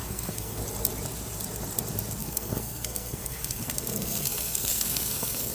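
Wild boar chops sizzling on a hot char grill: a steady hiss with scattered pops and crackles, over a low rumble.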